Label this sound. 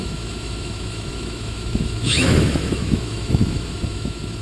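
drone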